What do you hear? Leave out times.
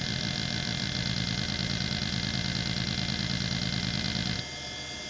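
Quantum ProDrive LPS 270AT 3.5-inch hard drive's head actuator seeking continuously through test seek patterns, a dense buzzing chatter over a steady high hum.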